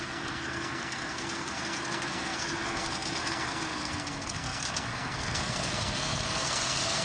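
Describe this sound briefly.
Massey Ferguson 7718 tractor's six-cylinder diesel engine running steadily while it pulls a slurry tanker across a field.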